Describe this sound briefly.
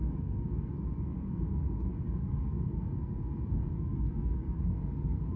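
Steady low rumble inside the cabin of a Boeing 737-800, with a steady hum through it.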